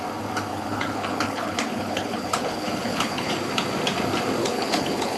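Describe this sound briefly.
Model train running on the track.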